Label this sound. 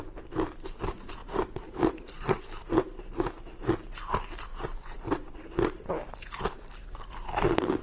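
ice chewing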